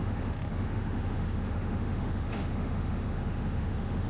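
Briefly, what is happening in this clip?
Cabin noise inside a large passenger vehicle on a city avenue: a steady low rumble with road noise.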